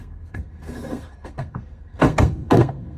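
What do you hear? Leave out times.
Knocks and bangs of demolition work as the truck's interior is torn out: a few lighter knocks.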